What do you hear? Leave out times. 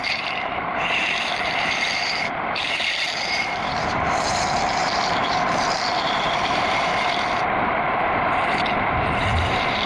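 Turning chisel cutting into a wooden bowl spinning on a homemade belt-driven wood lathe: a continuous rasping scrape of the tool on the wood with a steady tone running under it.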